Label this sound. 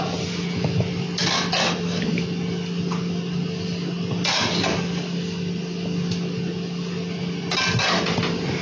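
spoon and pot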